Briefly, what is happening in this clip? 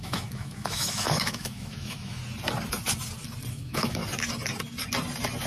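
Rustling and scraping among garden mulch, dry leaves and weeds.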